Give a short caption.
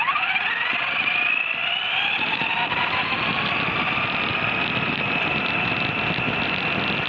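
Radio-controlled buggy driving over gravel, its drivetrain whining in smooth glides that rise and fall in pitch as it speeds up and slows down, over a steady high tone and the rough crunch of gravel under the tyres.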